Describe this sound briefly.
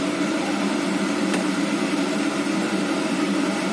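Steady machine hum from a small electric motor, unchanging throughout.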